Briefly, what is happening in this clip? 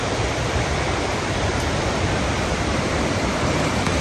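Steady rush of flowing river water.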